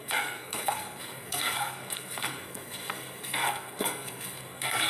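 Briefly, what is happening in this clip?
Whole spices and chana dal frying in a little oil in a pan.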